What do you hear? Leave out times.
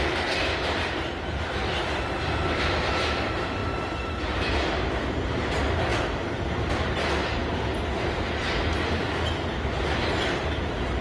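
New York City subway train moving through an underground station: a steady heavy rumble, with wheels clicking over the rail joints again and again.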